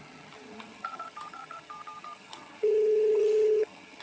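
Phone keypad tones as a number is dialled: about eight quick beeps in a row. Then a single one-second ringing tone at the caller's end, the ringback signal that the other phone is ringing. It is clearly louder than the beeps.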